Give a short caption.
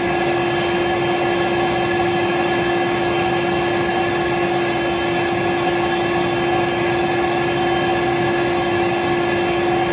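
Canister vacuum cleaner running steadily: an even rush of air under a constant motor whine that holds one pitch and never changes.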